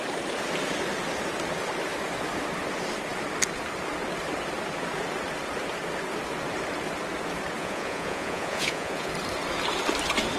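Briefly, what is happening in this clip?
Shallow, rocky creek running steadily, a constant rush of water.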